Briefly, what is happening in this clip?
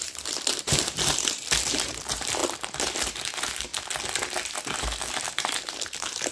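Clear plastic wrapping crinkling and rustling as it is pulled off a rolled canvas by hand.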